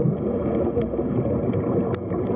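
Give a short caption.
Steady rushing, gurgling water noise of an underwater ocean recording.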